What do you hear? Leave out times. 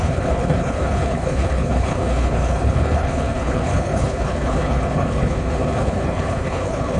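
Running noise inside a freight locomotive's cab: a steady low rumble with several steady humming tones.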